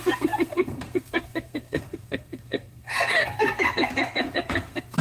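A person laughing in quick, breathy bursts, about five or six a second, in two long bouts. The second bout is louder, and the laughter stops abruptly near the end.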